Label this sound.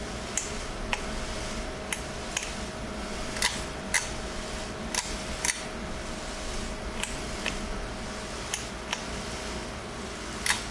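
clicks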